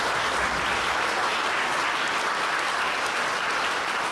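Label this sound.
audience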